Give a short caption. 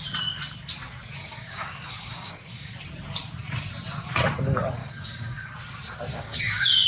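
Small birds chirping.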